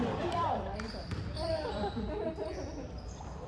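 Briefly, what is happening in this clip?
Basketball bouncing on a hard indoor court floor during play, a few separate thuds, with players' voices calling out in an echoing sports hall.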